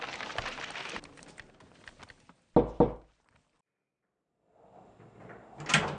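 Two heavy, sharp thuds in quick succession about two and a half seconds in, like a door shutting. Then a second or so of dead silence, faint room tone, and a door latch and handle clicking about five and a half seconds in.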